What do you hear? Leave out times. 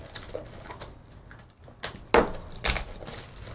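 Plastic shrink wrap crinkling and tearing as it is peeled off a cardboard trading-card box, in irregular crackles with a few sharper ones.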